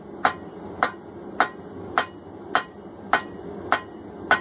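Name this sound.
hammer on anvil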